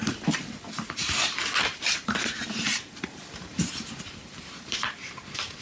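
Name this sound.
book pages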